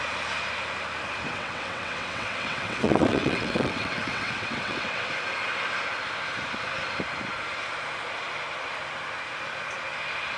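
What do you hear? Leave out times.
DE10 diesel-hydraulic locomotive running as it draws away along the tracks.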